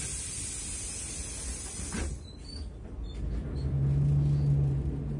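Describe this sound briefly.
Cabin sound of a Hyundai Global 900 CNG city bus, its engine running with a steady low drone that the uploader calls a strange engine sound.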